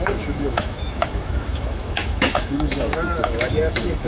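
Chess pieces being set down on the board and chess clock buttons being pressed in a fast game: about six sharp clicks over four seconds, irregularly spaced.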